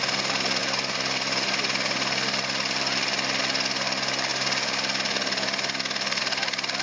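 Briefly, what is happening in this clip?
Eurocopter AS350 Écureuil helicopter running on the ground with its main rotor turning: a steady turbine whine over the rapid beat of the rotor blades, loud and unchanging.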